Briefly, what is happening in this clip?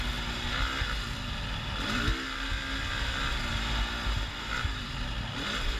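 Dirt bike engine being ridden around a motocross track, revving up and down again and again as the rider works the throttle and gears, heard from a camera on the bike.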